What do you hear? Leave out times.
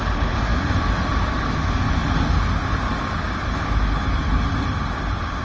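Motorcycle engine running on a winding road.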